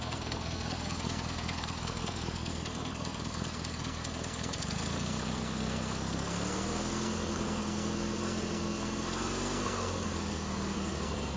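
Rebuilt Briggs & Stratton opposed-twin engine running in a Roper 16T garden tractor. About halfway through its speed rises, wavers for a few seconds, then drops back near the end; it runs really good on its freshly adjusted governor.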